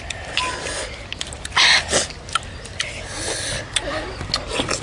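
Eating sounds: scattered clicks of clam shells and mouth noises as cooked clams are eaten from coconut-shell bowls. There is one short, loud breathy sound about two seconds in, with a smaller one just after.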